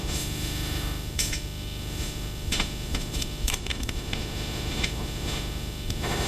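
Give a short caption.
Low steady hum of an electric trolling motor, with faint water sounds and a few light clicks as a baitcasting reel is cranked.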